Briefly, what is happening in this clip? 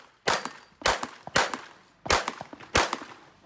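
A CZ 9 mm pistol firing fast pairs and short strings of shots during an action-shooting stage, with short pauses as the shooter moves between positions.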